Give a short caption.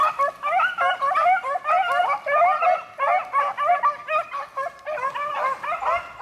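Several beagles baying on a rabbit's trail: many voices at different pitches overlap in a continuous run of short, quick bays with no pause.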